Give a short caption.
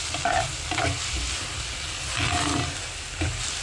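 Chopped onions and green chillies frying in a clay pot, sizzling steadily, with a spoon scraping and knocking irregularly against the pot as they are stirred.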